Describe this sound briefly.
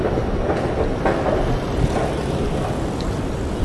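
Steady low rumble of passing vehicles.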